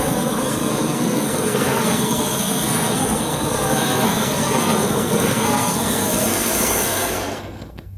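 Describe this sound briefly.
Heat gun blowing hot air over wet acrylic pour paint to pop air bubbles and draw up silicone cells.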